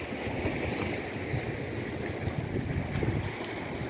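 Wind rumbling irregularly on the microphone over a steady hiss of the sea.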